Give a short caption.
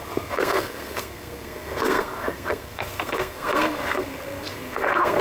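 Soft, scattered clicks and clinks as steel roller lifters in their plastic guide trays are set by hand into an aluminium foil pan of engine oil, with small liquid sounds as they go under.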